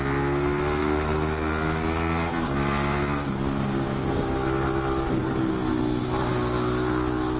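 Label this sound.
motorcycle exhaust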